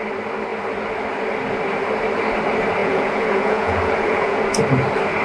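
Steady mechanical hum with an even hiss: room background noise from a running machine such as a fan.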